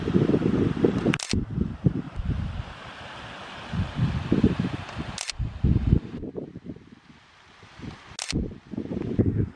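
Wind buffeting the camera microphone in uneven gusts, with a faint hiss behind. Three short sharp clicks come about one, five and eight seconds in.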